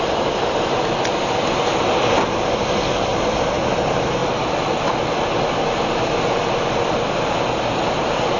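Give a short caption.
Diesel locomotives running along the line: engine rumble, wheels on rail and wind rush past an open window.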